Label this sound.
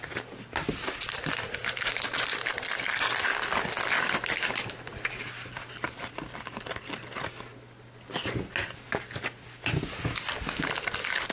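card pack wrapper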